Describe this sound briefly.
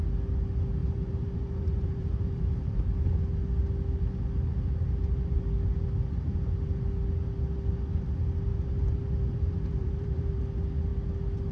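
Airbus A319 airliner with its jet engines running steadily at low power, a constant hum over a low rumble with no build-up to takeoff thrust.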